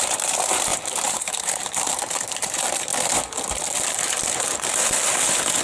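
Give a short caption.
Clear plastic bag packed with plastic model-kit sprues crinkling steadily as it is handled and the sprues are worked out of it, with a few sharp clicks.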